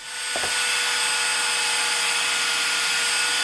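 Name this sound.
hacksaw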